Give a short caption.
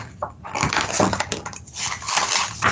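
Paper pages of a large picture book rustling and crinkling as they are handled and turned, in a series of short rustles and soft crackles.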